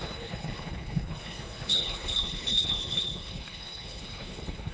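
A sustained high-pitched squeal over a low rumble, growing louder and wavering for about a second around two seconds in.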